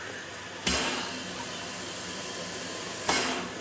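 Steam locomotive's open cylinder drain cocks hissing steam steadily, with two sudden louder blasts of steam, about a second in and near the end.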